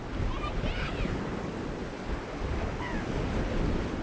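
Steady wash of waves on a sandy lakeshore, with a rush of wind.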